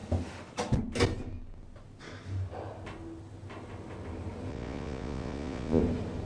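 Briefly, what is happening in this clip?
Passenger elevator in motion.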